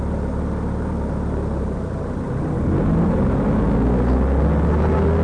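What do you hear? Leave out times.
Motorcycle engine idling.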